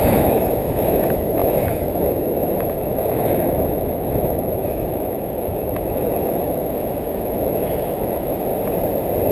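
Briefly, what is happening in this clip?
Wind rushing over the camera microphone during a tandem paraglider flight: a steady, loud, low rumbling buffet from the airflow.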